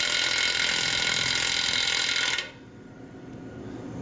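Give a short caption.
DeWalt half-inch-drive cordless impact wrench hammering the nuts tight on new muck-grab tines.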